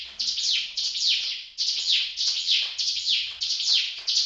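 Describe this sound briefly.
Ciblek gunung (bar-winged prinia) singing.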